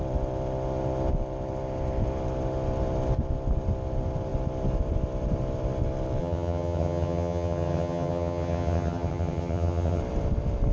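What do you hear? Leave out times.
Vintage moped's small two-stroke engine running steadily at cruising speed, heard from the rider's seat, over a low wind rumble.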